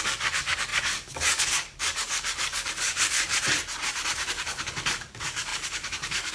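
Hand sanding sponge scrubbing quickly back and forth over fresco-painted rough wood, wet-sanding the paint back so the grain shows through for a distressed finish. The strokes come several a second, with short pauses about one and five seconds in.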